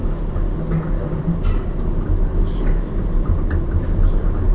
Landstraße, Vienna, Austria - Hotel Lift
Wien, Austria, 22 January, 10:52